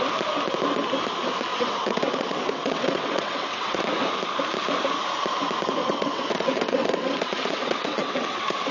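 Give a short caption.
Fireworks going off in a dense, irregular string of sharp cracks and pops as rockets rise and burst into crackling gold sparks.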